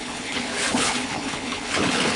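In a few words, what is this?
leaves rustling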